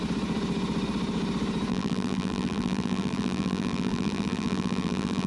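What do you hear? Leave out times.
2014 Suzuki DR-Z400SM's single-cylinder four-stroke engine idling steadily, with an even beat.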